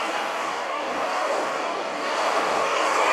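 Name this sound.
bus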